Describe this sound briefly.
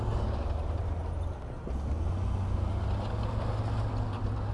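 Heavy diesel earthmoving machinery, wheel loader and dump trucks, running with a low engine rumble that rises and falls as they work.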